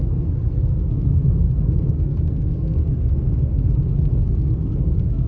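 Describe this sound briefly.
Car engine and tyre noise on wet pavement, heard from inside the cabin while driving: a steady low rumble.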